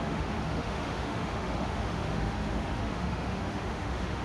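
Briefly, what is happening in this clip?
Steady background rumble of a busy rail station.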